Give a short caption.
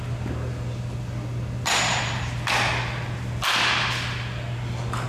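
Batting practice.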